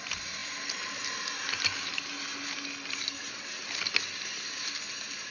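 Wooden toy train cars rolling along wooden toy track: a steady hissy rattle of the wheels, with a few sharp clicks.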